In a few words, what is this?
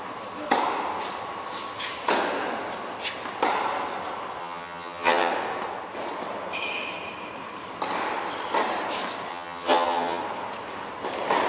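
tennis racket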